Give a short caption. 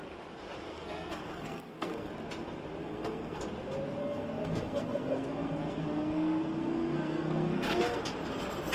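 Ride inside an electric trolleybus: steady road and rain noise with the traction motor's whine rising in pitch as the bus gathers speed.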